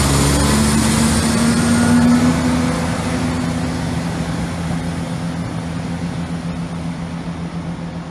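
CrossCountry Class 170 Turbostar diesel multiple unit running away from the listener, its underfloor diesel engines droning. The engine note steps up about half a second in. The wheel and rail hiss fades out early, and the drone dies away steadily as the train recedes.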